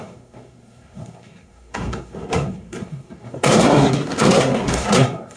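Sheet-metal outer cover of a George Home microwave oven being slid and lifted off its chassis: metal scraping and rattling, loudest for about two seconds from about three and a half seconds in.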